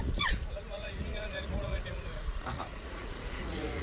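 Short, drawn-out voice sounds from the interviewed young men, a brief rising exclamation and then a long wavering hum, over a steady low rumble of wind on the microphone and road traffic.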